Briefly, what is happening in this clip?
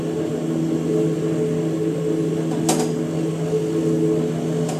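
A steady machine hum of several steady tones.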